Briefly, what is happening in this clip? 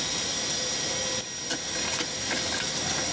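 Woodworking tool noise: power tools cutting and drilling plywood and timber battens, mixed with many sharp knocks and clicks of wood being handled.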